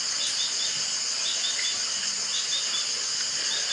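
Insects trilling steadily, high-pitched, with a short chirp repeating in quick runs about once a second.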